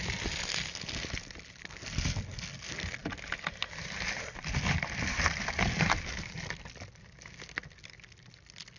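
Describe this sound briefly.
Crinkling and rustling of a foil bubble-wrap cooler liner and a plastic ice pack being handled, with scattered clicks and knocks.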